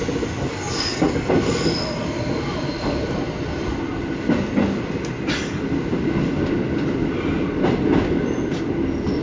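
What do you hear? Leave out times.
Electric commuter train running on its rails, heard from inside at the front of the car: a steady rumble with a low hum, irregular clicks as the wheels cross rail joints and points, and brief high-pitched wheel squeals.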